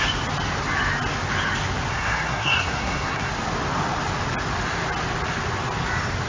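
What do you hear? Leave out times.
Outdoor nature ambience.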